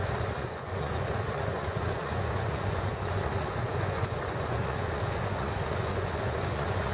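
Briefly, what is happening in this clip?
Heavy diesel recovery vehicles (crane and truck) running steadily.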